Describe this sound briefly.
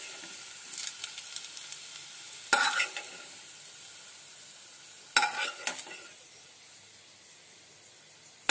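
Oil sizzling as fried potato cubes are scooped out of a non-stick kadai with a steel ladle.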